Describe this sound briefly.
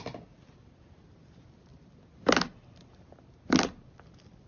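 Thick pale pink slime being pressed and squeezed by hand, making short squishing sounds.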